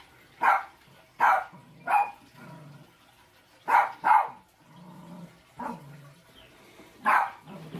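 A dog barking: about eight short single barks, spaced unevenly, two in quick succession about halfway through.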